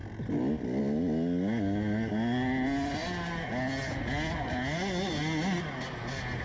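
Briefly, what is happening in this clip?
Two-stroke dirt bike engine under riding load, its pitch climbing and dropping again and again as the throttle opens and shuts and the bike shifts gears.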